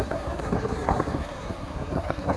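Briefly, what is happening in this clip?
Wind buffeting the microphone: an uneven, gusting low rumble.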